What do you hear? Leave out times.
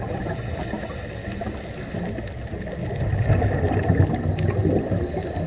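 Underwater scuba breathing.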